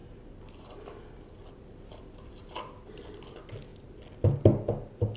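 Small knife cutting and scraping inside a green bell pepper to remove the core and seeds, a run of light crisp clicks and scrapes. About four seconds in come a few sharper knocks on the plastic cutting board.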